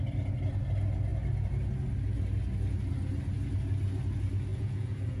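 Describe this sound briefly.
1970 Dodge Coronet Super Bee tribute's engine idling steadily, with a deep exhaust note. Late on.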